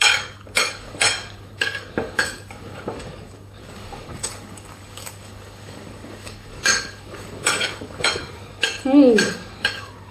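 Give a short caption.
Metal forks and spoons clinking and scraping against ceramic dinner plates, with many sharp clinks in quick succession.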